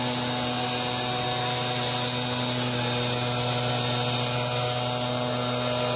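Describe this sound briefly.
Stihl BR 430 backpack leaf blower's two-stroke engine running steadily, its air blown up through a long PVC pipe extension to clear leaves out of a roof gutter.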